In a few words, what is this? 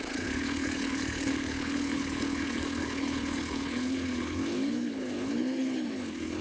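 motorcycle engine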